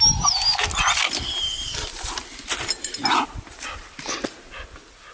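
Dog whining in high, wavering whines, one near the start and a shorter one about two seconds in, among short clicks and scuffs as it bites and tugs at a log.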